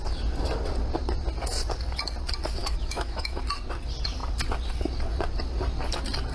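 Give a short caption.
Eating utensils clicking and clinking against a bowl during a meal: many small, quick, irregular ticks, with a steady low hum underneath.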